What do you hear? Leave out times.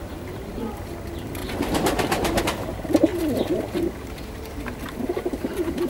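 Perm mane pigeons (Perm grivuns) cooing.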